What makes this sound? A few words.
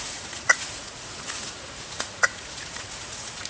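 telemetry receiver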